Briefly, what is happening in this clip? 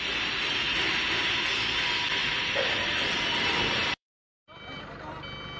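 Engine and machinery noise in several short stretches cut apart by brief silences. In one stretch a reversing alarm beeps at an even pace. In another, a forklift's engine runs with a steady low hum while it lifts a load.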